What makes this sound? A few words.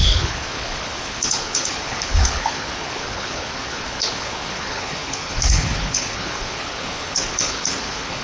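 computer mouse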